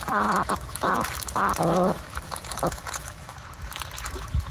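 Domestic ducks quacking: four short, wavering calls in the first two seconds and one more just before three seconds in, over scattered clicks of bills dabbling in wet mud and shallow water, which go on alone after the calls stop.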